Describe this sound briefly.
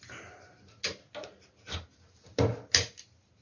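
Metal pliers clicking and scraping against a bathtub's overflow drain fitting as they pick off loose refinish paint lifted by rust underneath. The sound is a string of irregular sharp clicks with quiet gaps between them.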